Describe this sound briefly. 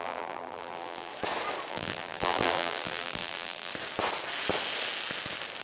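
Consumer ground fireworks going off: a rapid, irregular series of pops and bangs.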